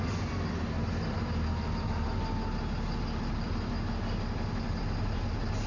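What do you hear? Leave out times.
Steady low engine hum and road-traffic noise heard from inside a vehicle, with a few faint clicks.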